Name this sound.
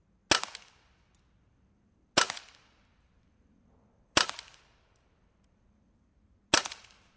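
BB gun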